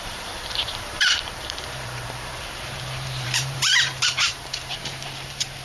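Small white Havanese dog giving short high-pitched yelps: one sharp yip about a second in, then a quick run of three or four more about three and a half seconds in.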